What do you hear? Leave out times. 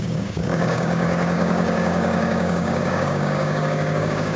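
Toyota GR86's 2.4-litre flat-four engine being started from inside the cabin.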